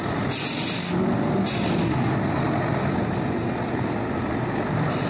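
Heavy diesel truck engine running steadily, with short bursts of air hissing from the truck's air system: one about half a second in, a shorter one near two seconds, and another starting near the end.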